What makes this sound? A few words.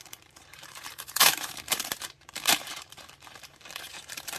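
plastic bag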